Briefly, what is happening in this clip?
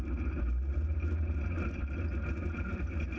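Polaris RZR 800 side-by-side's twin-cylinder engine running steadily under way, with a heavy low rumble and a steady whine above it, its loudness swelling and easing a little.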